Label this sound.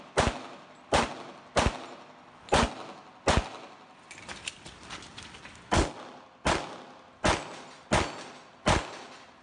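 pistol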